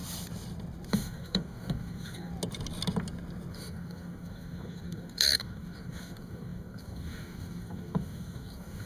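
Fishing reel and rod being handled on a kayak: scattered sharp clicks and knocks, and one short hissing burst about five and a half seconds in, over a steady low hum.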